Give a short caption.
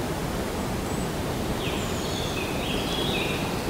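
Woodland ambience.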